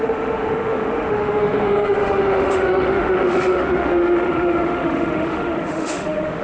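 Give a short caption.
A metro train pulling out of the station.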